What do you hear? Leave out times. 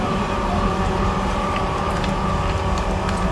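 Steady machine hum holding several fixed tones.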